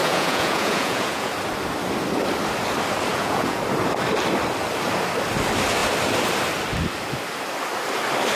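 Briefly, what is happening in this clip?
Sea surf breaking on the shore.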